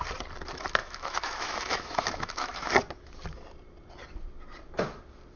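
A sealed box of Upper Deck Series 2 hockey cards being torn open by hand, crinkling and tearing for about three seconds with a few sharp snaps. Then quieter rustling as a foil card pack is handled.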